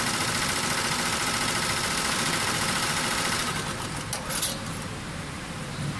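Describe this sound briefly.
Butterfly multi-needle embroidery machine stitching at speed.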